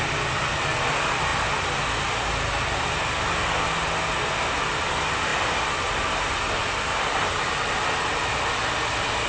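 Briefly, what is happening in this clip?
Steady rushing air with a low motor hum, unbroken throughout.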